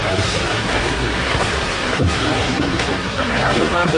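Steady wind noise on the microphone, with faint voices in the background.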